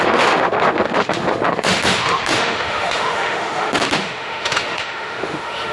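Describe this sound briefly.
Fireworks display.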